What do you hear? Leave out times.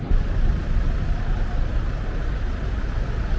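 City street traffic.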